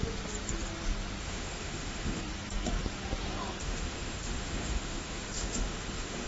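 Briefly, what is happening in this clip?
Slow, faint typing on a laptop keyboard.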